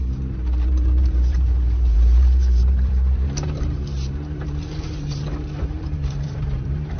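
Jeep Wrangler engine running steadily as it crawls along a muddy trail, heard from inside the cab as a deep, even rumble. About three and a half seconds in, the engine note changes and the low rumble eases.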